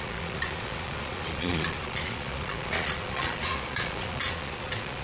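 Metal chopsticks clicking and scraping against a stainless steel bowl at irregular intervals while mixing jjajangmyeon noodles. The two sharpest clinks come about four seconds in, over a steady low hum.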